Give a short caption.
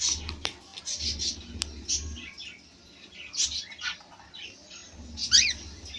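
Cockatiels chirping: a rapid run of short, high chirps.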